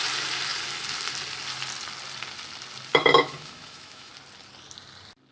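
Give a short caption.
A tempering of mustard seeds, cumin, urad dal, red chillies, onion and curry leaves sizzling in hot oil in a kadai.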